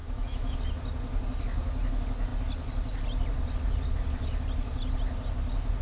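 Outdoor field sound: a steady low rumble with many short bird chirps high above it.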